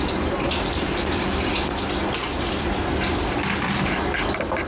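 A steady rushing hiss, with a quick run of clinks and clatters from kitchen utensils and cookware in the last second and a half.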